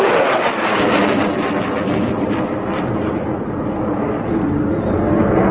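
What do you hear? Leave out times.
Jet noise from several F-16 fighters climbing and splitting apart in a bomb-burst maneuver.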